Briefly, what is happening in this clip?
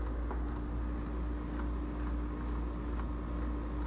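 Air-conditioner outdoor condensing unit running with a steady low hum, its compressor pumping the low-charge R-410A system down into the condenser ahead of a leak repair.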